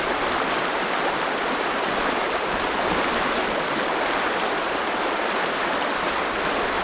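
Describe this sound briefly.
Shallow, fast river running over rocks and small rapids: a steady, even rush of water.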